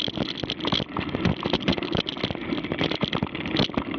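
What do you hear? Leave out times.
Mountain bike riding fast over a rough dirt singletrack: a steady rumble of tyres on dirt with constant rattling and frequent sharp knocks as the bike jolts over rocks and roots.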